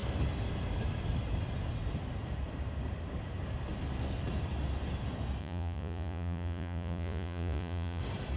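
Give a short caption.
Freight train cars rolling past: a steady low rumble of steel wheels on the rails.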